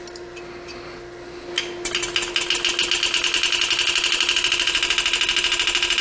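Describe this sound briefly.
Enset pneumatic engraving handpiece hammering a graver through metal while cutting a flare cut: rapid, even strokes.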